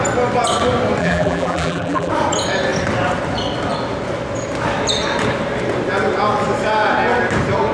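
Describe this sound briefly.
Basketball game in a gym: the ball bouncing on the hardwood court with repeated sharp knocks, over a steady bed of crowd and player voices echoing in the large hall. A thin steady hum runs beneath.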